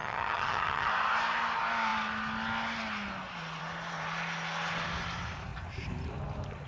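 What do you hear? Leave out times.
Rally car engines revving hard at speed, the pitch repeatedly climbing and dropping with gear changes, with tyres skidding on the loose surface.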